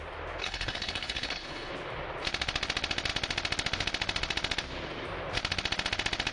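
Water-cooled machine gun firing full-auto in three long bursts of rapid, evenly spaced shots, the middle burst the longest.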